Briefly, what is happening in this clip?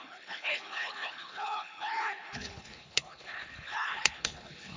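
Shouted calls from football players across the pitch, several voices overlapping.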